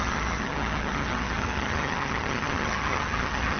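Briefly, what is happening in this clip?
Belt-driven farm machine running steadily, its V-belts and pulleys spinning with an even mechanical hum.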